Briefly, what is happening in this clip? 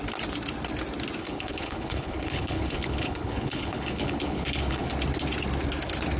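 Hail falling: a dense, irregular patter of sharp little ticks and clicks as the pellets strike the window sill and the ground.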